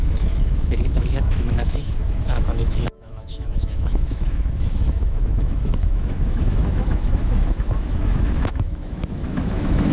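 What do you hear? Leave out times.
Steady low rumble of wind and handling noise on a handheld camera's microphone, carried along a moving escalator, with faint background voices.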